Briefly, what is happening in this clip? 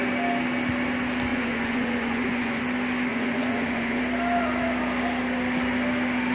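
A steady one-pitch electrical hum under a faint even hiss, from running bench equipment.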